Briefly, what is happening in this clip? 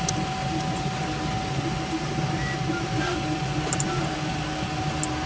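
Steady fan hum with a constant mid-pitched tone, and a few faint light clicks from small parts being handled.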